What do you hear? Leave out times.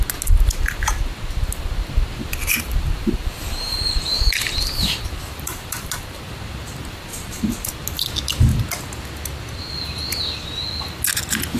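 Scattered light clicks and knocks.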